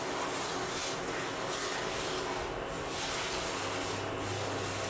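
Wooden spatula stirring sugar into dry roasted semolina, wheat flour and gram flour in a non-stick frying pan: a gritty rubbing and scraping in repeated strokes, about one a second.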